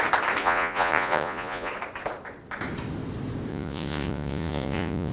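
A small audience applauding, the claps thinning out and stopping about two and a half seconds in. After that comes a steady low background hum.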